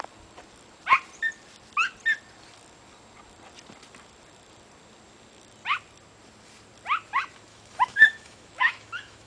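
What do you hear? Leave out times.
A dog yelping in short, high yips, singly or two or three in quick succession.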